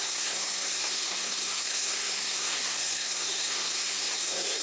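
Kitchen sink faucet running steadily, its stream of water splashing into the sink.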